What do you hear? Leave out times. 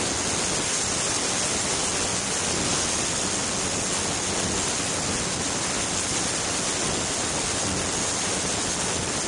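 Ultrasonic cleaning bath running: a steady hiss of cavitating, streaming water with a thin high-pitched whine on top.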